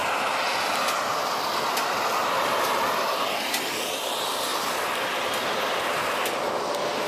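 A John Deere tractor and a New Holland 311 small square baler running together while baling hay. The engine and the baler's driveline make a steady loud drone, with a few sharp clicks scattered through it.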